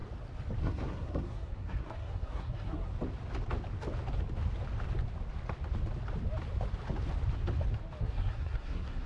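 Wind buffeting the microphone over water rushing and splashing against the hull of an outrigger canoe being paddled through open sea, with many short splashes throughout.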